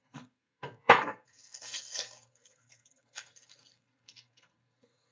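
A stack of trading cards being handled and flipped through by hand: a few sharp taps, the loudest just under a second in, followed by about a second of light sliding and rustling, then a couple of soft ticks.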